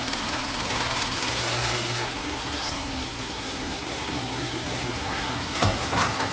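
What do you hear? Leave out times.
Sectional garage door running on its electric opener: a steady motor hum with the door's rollers and hardware rattling and clanking along the tracks.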